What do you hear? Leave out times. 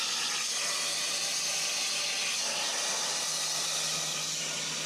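CNC plasma cutter torch cutting steel sheet over a water table.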